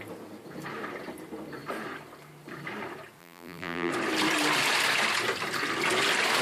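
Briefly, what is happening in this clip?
Top-loading washing machine agitating a load of jeans in water on its jeans cycle.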